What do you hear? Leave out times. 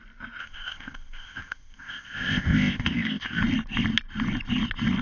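Bow drill in use: a wooden spindle spun back and forth by a bow in a wooden fire board, each stroke making a loud friction sound.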